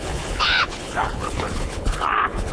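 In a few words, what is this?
wolf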